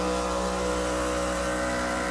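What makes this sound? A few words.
burnout car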